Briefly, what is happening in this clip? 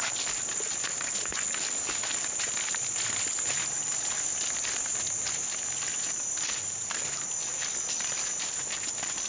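A steady high-pitched insect drone runs throughout, over scattered light footsteps of sandals on a muddy dirt road and small clicks and rustles.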